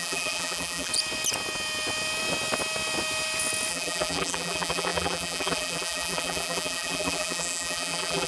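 Small hand vacuum pump being worked to suck power steering fluid out of the reservoir through clear tubing: a run of small squeaks and clicks from the pump strokes, busiest midway. A faint steady whine runs behind it.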